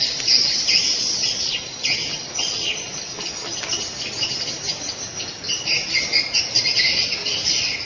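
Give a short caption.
Dense, high-pitched chorus of insects chirping, continuous with small swells in level.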